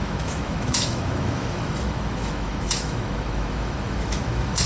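Kitchen scissors snipping raw squid into small pieces: three sharp snips about two seconds apart, with fainter clicks of the blades between them.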